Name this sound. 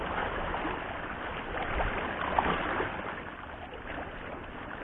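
waves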